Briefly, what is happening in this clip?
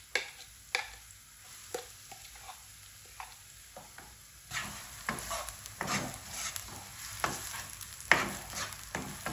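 Chopped onion sizzling in hot oil in a nonstick karahi while a spoon stirs it, scraping and knocking against the pan.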